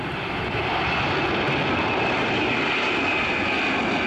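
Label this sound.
jet engine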